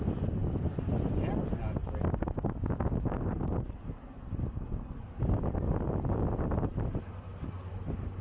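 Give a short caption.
Heavy wind buffeting on the microphone through the open window of a moving truck, mixed with road and engine noise.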